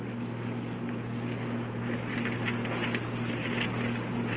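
Steady electrical hum and hiss in the background of the recording, with a few faint soft rustles.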